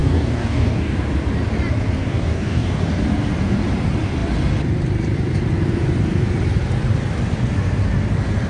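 Street traffic: motorbike and car engines passing, heard as a steady low rumble.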